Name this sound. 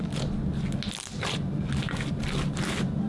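slime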